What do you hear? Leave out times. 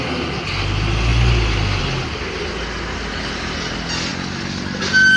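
Heavy diesel truck engines labouring slowly round a steep hairpin, their pitch rising and falling with the revs.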